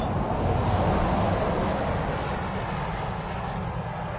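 A vehicle passing on the highway beside the parked truck. Its road and engine noise swells about a second in and then slowly fades, over a steady low rumble.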